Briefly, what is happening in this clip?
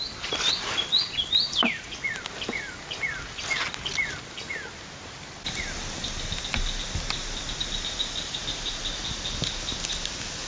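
Outdoor ambience: a bird singing series of short falling whistled notes over a steady high insect buzz.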